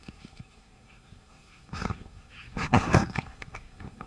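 Dog snuffling with its head down a rabbit burrow: quiet at first, then a short breathy noise about two seconds in and a longer one about three seconds in.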